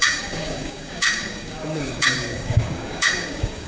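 Quiz countdown timer ticking once a second, five even, sharp ticks, counting down the contestants' time to answer.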